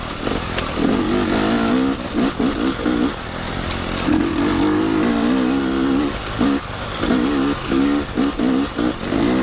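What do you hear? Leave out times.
Stock 2022 KTM 250 XC TPI single-cylinder two-stroke dirt bike engine under way, its revs rising and falling constantly with the throttle, broken by frequent brief drops as the throttle is rolled off and back on.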